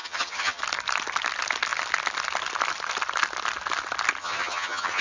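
Audience applause, many hands clapping at once, breaking out suddenly and holding steady.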